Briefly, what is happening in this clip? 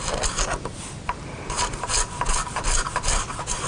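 Steel scratch-stock blade rubbed back and forth on an abrasive block to take off the burr, a dry rasping sound.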